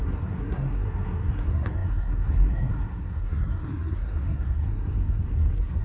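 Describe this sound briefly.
Low, steady rumble of a car's engine and tyres heard from inside the cabin while driving slowly, with a few faint ticks.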